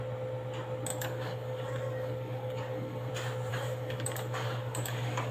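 Irregular clicks of a computer keyboard and mouse being operated, over a steady low hum.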